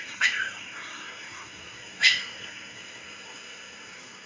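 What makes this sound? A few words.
puppy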